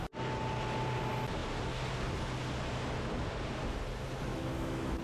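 Honda 135 four-stroke outboard motor running at speed, with the boat pushing through the water. The sound cuts out for an instant less than half a second in, then carries on steadily.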